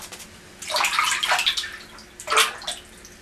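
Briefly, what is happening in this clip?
Wet sounds of soapy water and lather, splashing and squishing in a few short bursts.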